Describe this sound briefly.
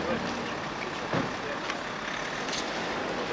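Street ambience: a vehicle engine running under the murmur of a crowd talking.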